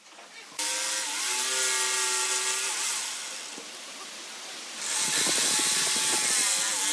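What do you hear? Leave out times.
Electric jigsaw cutting a curved petal outline in a clamped wooden board. The motor's pitch sags and recovers as the blade works through the curves.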